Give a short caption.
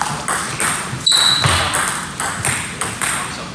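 Table tennis ball clicking off the paddles and table during play: a string of sharp, light taps.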